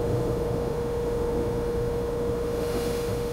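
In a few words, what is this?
CNC router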